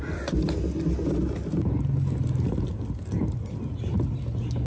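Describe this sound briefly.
Traditional pit-mounted potter's wheel spinning with a steady low rumble.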